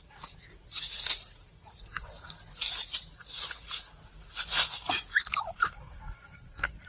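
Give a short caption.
Young macaque biting and chewing a ripe mango: a string of wet, smacking bites and slurps.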